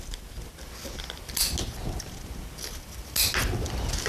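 Scissors snipping individual leaves off a stem of artificial silk foliage: two short, sharp snips, one about one and a half seconds in and another about two seconds later.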